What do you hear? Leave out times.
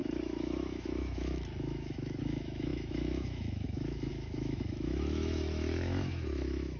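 Suzuki dirt bike engine running while riding, holding a steady note that is broken a few times by changes in throttle.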